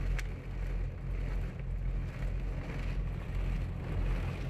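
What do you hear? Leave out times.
Heavy rain falling on the windshield and roof of a Kenworth truck cab, heard from inside, over the steady idle of the truck's diesel engine.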